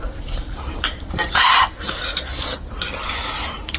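Metal spoons scraping and clinking against ceramic plates as they scoop up wet puffed-rice chatpate, with a few sharp clinks.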